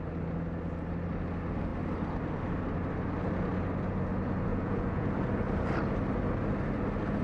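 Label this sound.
vehicle engine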